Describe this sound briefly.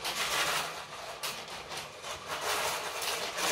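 Lego City 60197 passenger train running on plastic Lego track.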